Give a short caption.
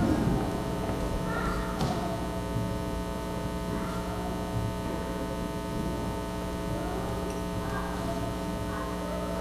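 Steady electrical mains hum, with faint, indistinct murmured voices now and then.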